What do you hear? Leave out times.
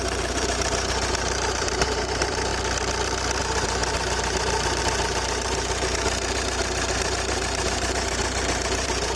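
Opel 1.9 CDTI four-cylinder turbodiesel idling steadily, loud because the phone is held very close to the engine.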